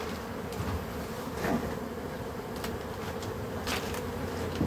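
Honeybees buzzing in flight around the hives, a steady hum, with a few brief knocks about one and a half and four seconds in.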